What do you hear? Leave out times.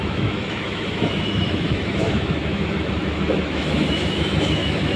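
Diesel electric multiple unit (DEMU) train running into a station, its diesel engine humming steadily and growing slowly louder as it comes closer.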